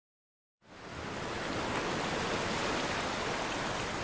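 Silence, then a steady rushing noise fades in within the first second and holds even, like wind or moving water.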